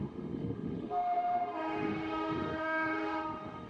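Locomotive horn sounding one long blast from about a second in until near the end, over the steady rumble and clatter of a departing passenger train's coaches on the track.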